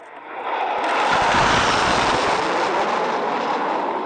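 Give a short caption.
Loud military jet engine noise in edited segments.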